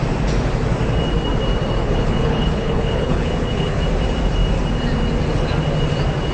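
Steady low city rumble and hiss along a wet street, with a thin, steady high whine that starts about half a second in.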